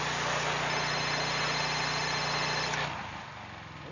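Briggs & Stratton gas pressure washer running at full speed with its high-pressure spray hissing; about three seconds in the trigger is released, the spray stops and the Quiet Sense automatic throttle drops the engine to a lower, quieter speed. A phone ringtone sounds over it, once while spraying and again near the end.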